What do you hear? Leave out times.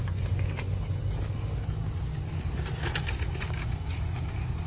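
Low, steady wind and handling rumble on a phone microphone.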